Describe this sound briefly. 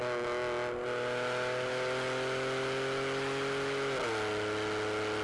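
Turbocharged VW Polo TSI engine with an aftermarket exhaust and stage 2 remap, heard from inside the cabin while accelerating.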